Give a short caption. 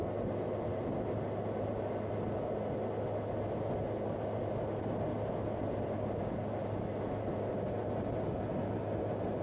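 Motorcycle on the move: the engine runs steadily with small changes in pitch, under constant wind and road noise heard from the rider's seat.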